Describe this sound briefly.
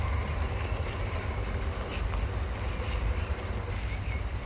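Wind buffeting the microphone as a low rumble, over the faint wavering whine of a Vanquish VS4-10 Pro RC crawler's electric motor and gears as it creeps over wooden obstacles, with a few light clicks.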